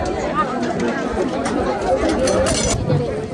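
Several people talking at once in overlapping, indistinct chatter, with a short hissy swish about two and a half seconds in.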